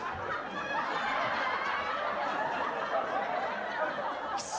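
Sitcom laugh track: many voices chuckling and laughing together at a steady level, with a brief hiss near the end.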